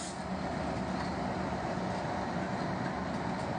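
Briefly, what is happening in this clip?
Freightliner Class 66 diesel locomotive.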